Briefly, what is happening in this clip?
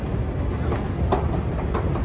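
Underground metro station rumble.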